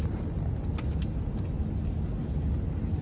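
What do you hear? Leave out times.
Airbus A350 cabin noise on approach: a steady low rumble of airflow and engines heard from inside the passenger cabin.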